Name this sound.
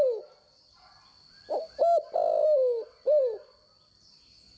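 dove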